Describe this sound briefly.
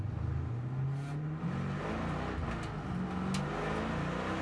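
Camaro race car's V8 heard from inside the cockpit, driving at low speed.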